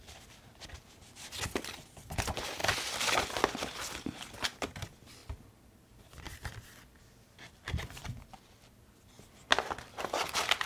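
Paper stickers and sticker sheets being shuffled and handled, rustling and crinkling in irregular bursts, with a quieter pause in the middle.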